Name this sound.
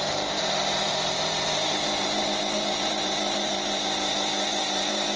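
electric motor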